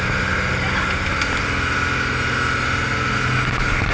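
Motorboat underway at speed: a steady engine drone mixed with rushing water and wind, with a few sharp knocks near the end.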